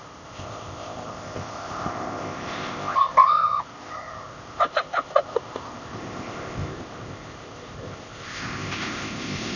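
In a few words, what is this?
ocean waves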